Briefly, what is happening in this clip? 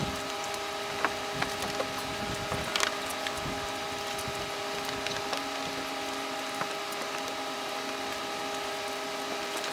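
Microfibre cloth buffing wax on car paintwork.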